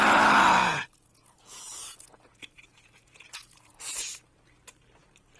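A man's loud, raspy 'kha' exhale, about a second long, right after knocking back a shot of soju. Quieter chopstick clicks and chewing follow as he eats a bite of fried egg.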